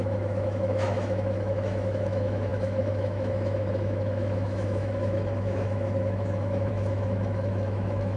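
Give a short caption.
A small motor running with a steady low hum and a constant mid-pitched whine.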